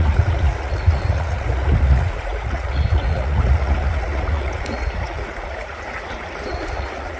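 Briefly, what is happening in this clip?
Small stream running over a shallow gravel riffle: a steady rush of water.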